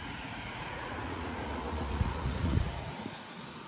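A 2000 Toyota Sienna minivan, with its 3.0-litre V6, driving past. The engine and tyre noise grows louder to a peak a little under three seconds in, then fades as the van moves away.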